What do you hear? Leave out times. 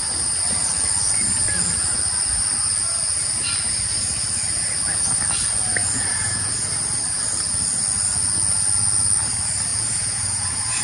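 A faint, steady chorus of insects chirring, holding two high pitches without a break, over a low rumble.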